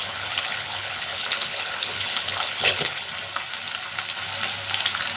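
Chopped onion frying in hot mustard oil in an iron kadhai: a steady sizzle with small crackles, and one louder click about three seconds in.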